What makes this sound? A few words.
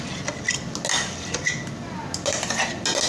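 spoon and bowl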